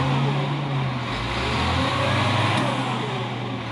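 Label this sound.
diesel engine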